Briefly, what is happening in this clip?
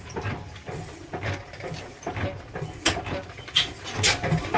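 Heavy old Ruston Hornsby single-cylinder diesel engine being started by hand.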